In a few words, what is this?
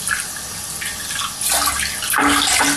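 water splashing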